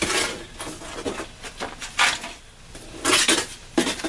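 Scrap metal and debris clinking and clattering in several irregular bursts as pieces are picked up and moved.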